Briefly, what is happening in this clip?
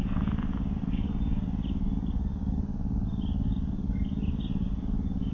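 Steady low rumble of outdoor background noise at a nest.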